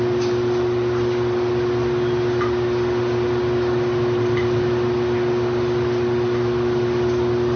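A steady hum holding one constant tone with fainter lower tones beneath it, unchanging throughout, like a fan or electrical appliance running in a small room.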